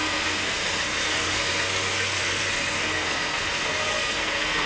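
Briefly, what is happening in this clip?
Band sawmill running, its blade cutting lengthwise through a teak slab: a steady mechanical noise over a low hum.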